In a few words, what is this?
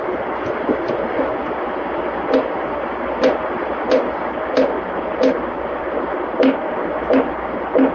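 tapping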